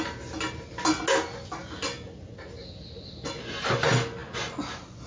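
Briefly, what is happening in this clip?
Metal clinks and knocks of a mechanical kitchen scale with a stainless steel bowl being handled and set on a shelf.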